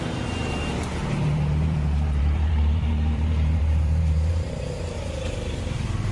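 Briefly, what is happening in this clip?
Road traffic.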